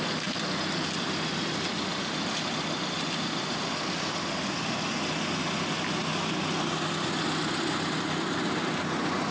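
Steady vehicle noise, an even rumble without pitch changes, with a couple of light clicks about half a second in.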